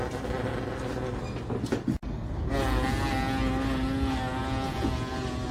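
A boy imitating a pressure washer's motor with his voice: a long, steady droning hum. It breaks off suddenly about two seconds in and starts again.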